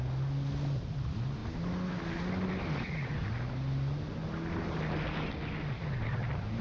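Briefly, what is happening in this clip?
Jet ski engine running hard at speed.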